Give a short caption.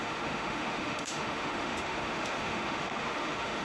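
Steady rush of a shallow rocky stream, with about eight sharp, irregular wooden cracks and clacks as dry sticks are handled and broken.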